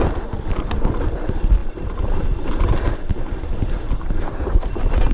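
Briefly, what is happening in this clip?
Irregular knocking and rattling over a constant low rumble: a Super73 S2 e-bike jolting along a rough dirt mountain-bike trail.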